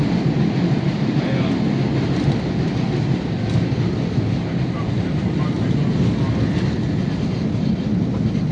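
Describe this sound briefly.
Boston subway train running through a tunnel, heard from inside the car: loud, steady noise of the wheels on the rails.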